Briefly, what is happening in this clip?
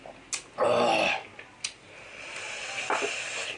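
Close-up eating and drinking sounds as a man sips water and mixes rice by hand on a metal plate.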